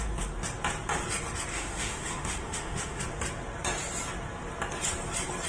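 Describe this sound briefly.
A metal spoon stirring a thick cheese sauce in a stainless steel saucepan, scraping steadily round the pan with small clicks and a few louder clinks against its side.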